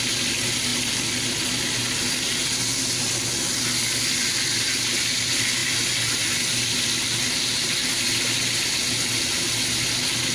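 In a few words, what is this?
frying steak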